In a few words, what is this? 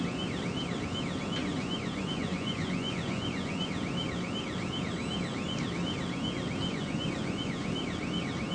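police siren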